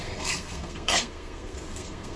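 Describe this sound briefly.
A metal ladle stirs thick milk-and-barley kheer in a steel pot, clinking and scraping against the pot at irregular moments over a steady low hum.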